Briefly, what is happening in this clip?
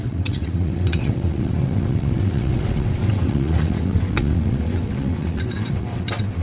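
Metal spoon clinking and scraping against a ceramic rice bowl.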